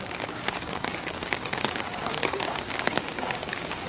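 Steady rain, its drops pattering densely on a clear plastic umbrella close overhead.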